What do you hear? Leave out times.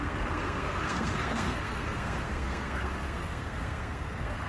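Road traffic of cars, motorcycles and buses driving across a railway level crossing, with engines running and a steady rumble.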